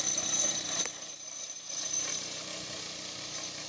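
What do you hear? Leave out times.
VST Mitsubishi mini tractor engine running steadily as it drives with its mounted crop sprayer working, with a steady high whine throughout.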